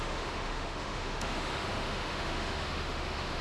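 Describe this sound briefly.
Semi-truck's diesel engine running with a steady low drone, heard close to the cab.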